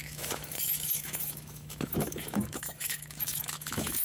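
Car keys jingling and clinking in a hand, in a quick irregular run of small metallic strokes, over a steady low hum.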